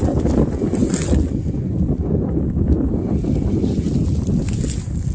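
Wind buffeting the camera microphone: a steady low rumble with no distinct events.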